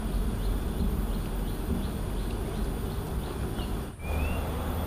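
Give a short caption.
Rural outdoor ambience: a steady high insect drone.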